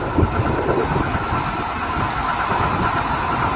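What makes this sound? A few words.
diesel engine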